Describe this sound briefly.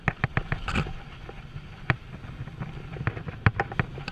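Mountain bike riding fast down a dry dirt trail: tyres rolling over loose dirt and gravel, with the bike rattling over bumps in many quick sharp clicks.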